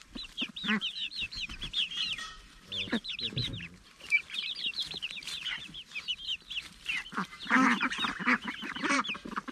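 Flock of young hens calling while they feed, a steady chatter of many short, high chirps and trills. About seven and a half to nine and a half seconds in, a few louder, lower calls stand out.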